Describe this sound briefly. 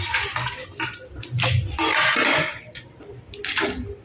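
Steel ladle clinking and scraping against metal pots as pressure-cooked mutton pieces and their cooking water are ladled into a pan of thick curry, with wet splashes.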